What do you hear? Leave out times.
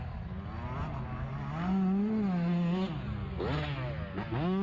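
Motocross dirt bike engines running on the track, the revs rising and falling.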